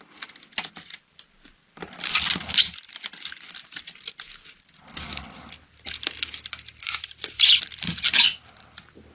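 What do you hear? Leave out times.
Plastic stretch wrap being cut with a knife and peeled off a hard plastic cover, in irregular short bursts of crinkling and tearing.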